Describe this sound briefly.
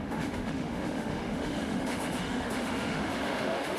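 2M62U diesel locomotive approaching with a freight train, its engine rumble growing louder.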